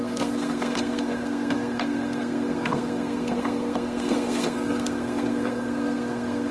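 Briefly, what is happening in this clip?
Scattered light clicks and taps of pliers and a soldering iron against a metal chassis and solder lug while a wire is desoldered, over a steady low hum.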